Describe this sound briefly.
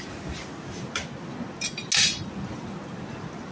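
Irregular clinks, knocks and rustles of dishes, utensils and handling in a kitchen.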